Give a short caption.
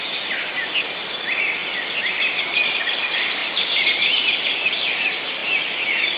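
Small forest birds singing in a dense chorus: many short overlapping chirps and trills over a steady hiss.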